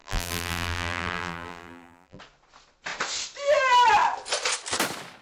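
A sudden loud bang like a gunshot, fading away over about a second and a half, followed about a second later by a man's loud, drawn-out yell that slides up and down in pitch.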